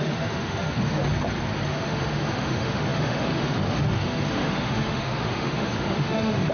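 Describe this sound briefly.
Steady road and engine noise inside a moving car's cabin, a low rumble that runs throughout, with a few brief louder knocks, like bumps in the road.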